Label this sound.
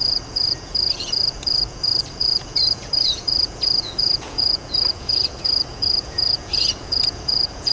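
birds and insect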